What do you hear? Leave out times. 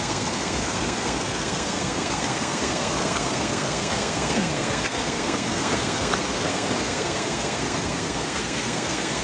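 Waterfall and a fast, muddy stream rushing over boulders: a loud, steady rush of water.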